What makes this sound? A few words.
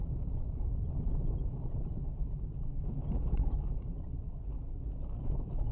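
car interior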